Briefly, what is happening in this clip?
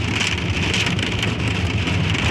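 Steady road and engine noise inside a moving bus's cabin.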